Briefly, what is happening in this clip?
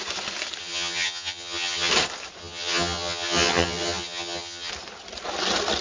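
Fan palm leaves rustling and crackling as they are handled and laid onto a bamboo roof frame for thatching, with a few light knocks.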